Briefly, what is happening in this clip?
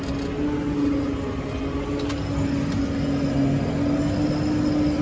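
Case Maxxum 125 tractor's diesel engine running steadily under load while pulling a five-furrow reversible plough through the soil, with a constant drone.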